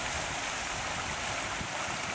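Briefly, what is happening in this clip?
Fountain jets splashing down into the pool of the basin: a steady hiss of falling water.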